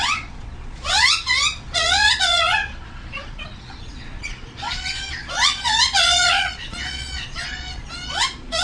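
Juvenile Australian magpie begging for food: repeated rising, wavering calls in bouts, with a lull of about two seconds partway through.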